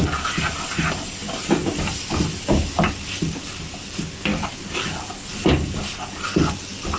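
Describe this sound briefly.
Slotted wooden spatula stirring a thick onion-tomato masala in a kadai, with irregular knocks and scrapes against the pan, over a steady sizzle of the masala frying in oil.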